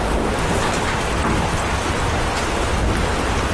Jazminų gatvė, Ringaudai, Lithuania - Rain sounds from a balcony
A soundscape of my neighborhood during rain. Recorded from a balcony using ZOOM H5.
Kauno rajono savivaldybė, Kauno apskritis, Lietuva, 14 May 2021, 17:00